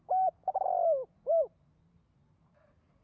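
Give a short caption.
Spotted dove cooing: two short phrases of coos.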